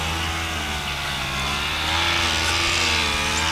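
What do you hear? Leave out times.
An engine running steadily at some distance, its pitch wavering slightly up and down. Two light clicks come just after it starts.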